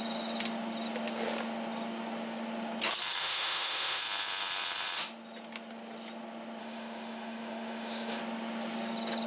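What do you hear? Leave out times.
Electric arc welding on a steel chassis frame rail.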